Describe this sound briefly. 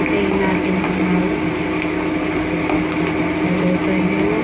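Tomato, onion and black bean mixture simmering and sizzling in a frying pan over a steady hum.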